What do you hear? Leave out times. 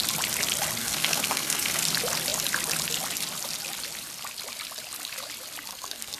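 Water falling and trickling into a penguin enclosure's pool, with scattered small drips.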